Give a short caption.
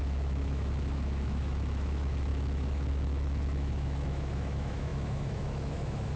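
Cessna 172's piston engine and propeller droning steadily, heard from inside the cabin in flight.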